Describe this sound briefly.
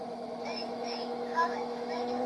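Electric motor driving a homemade generator made from a water-pump motor with a 9 kg flywheel, running with a steady hum of several tones.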